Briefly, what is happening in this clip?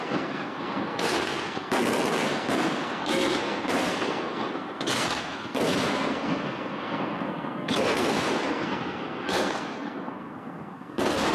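Aerial fireworks shells bursting one after another in quick succession, many loud bangs with little pause between them.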